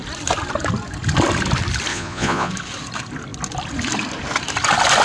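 Water trickling and splashing as a mesh fishing net is lifted and worked through by hand in shallow water, with a louder splash near the end.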